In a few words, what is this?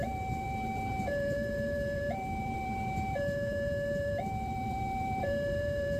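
crossing alarm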